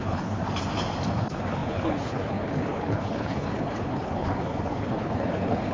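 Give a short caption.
Outdoor city ambience: a steady wash of distant voices and traffic hum, with a few short high chirps now and then. The background level jumps a couple of times as the shots change.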